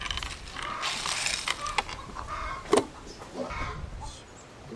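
Ice cubes clinking and settling onto a plate of sliced green mango: a run of small clinks in the first two seconds, then a single sharp knock about three seconds in.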